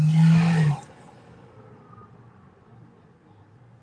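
A person's breathy, steady-pitched groan, about a second long, right at the start; then only a faint, steady background hum.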